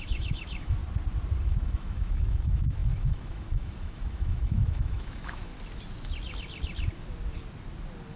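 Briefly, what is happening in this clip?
Insects calling in a grassy field: a steady high buzz.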